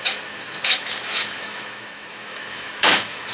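A blade drawn in short scraping strokes along the edge of a foil-faced rigid foam insulation board, scoring it. Near the end come two louder scrapes and knocks as the board is handled.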